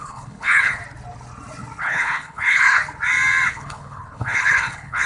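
A crow cawing repeatedly: about six short, harsh calls, one near the start, then four close together in the middle, and two more near the end.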